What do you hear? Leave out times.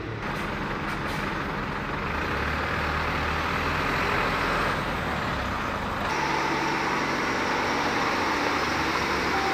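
Motor vehicle engines running steadily: an ATV moving along a gravel forest road.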